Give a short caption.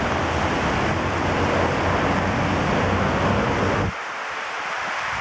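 Gusty wind and rain in a storm squall: a loud, steady rushing hiss.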